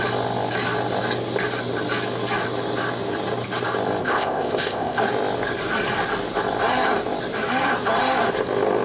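Small hobby micro servo whirring and rasping in short bursts, again and again, as its horn is swung back and forth to follow a track bar. Near the end a few of the moves bring a brief whine that glides up and down in pitch.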